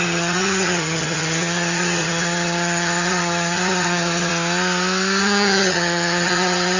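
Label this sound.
chainsaw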